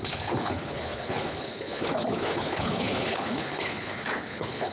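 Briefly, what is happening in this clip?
DR-ZH226A vertical automatic wine-bottle cartoning machine running: a continuous, busy clatter of clicks and knocks from its rotary carton turret and bottle-feed mechanism.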